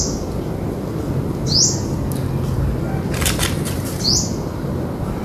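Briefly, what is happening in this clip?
A small bird chirping.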